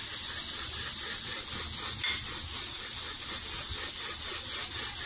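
Steady high hiss of background noise, with a single sharp click about two seconds in.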